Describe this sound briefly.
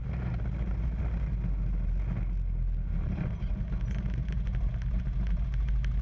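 ATV engine running steadily as the quad crawls over rocky trail.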